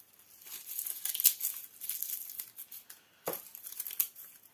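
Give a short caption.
Dry dead leaves being torn and crumpled by hand, crackling and rustling in irregular spells.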